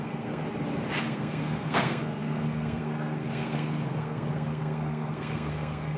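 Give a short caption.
Steady street traffic noise with a low engine hum, broken by a few short knocks.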